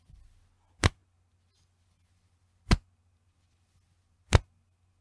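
A bra's elastic band snapped three times, each a sharp 'petin' slap, about one every 1.7 to 1.8 seconds.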